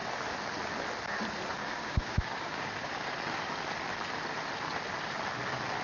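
Steady rain falling on standing floodwater and wet pavement, an even hiss. Two quick, loud low thumps a little past one and a half seconds in.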